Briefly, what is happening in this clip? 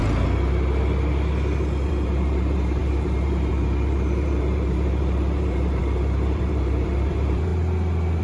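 John Deere tractor engine running steadily.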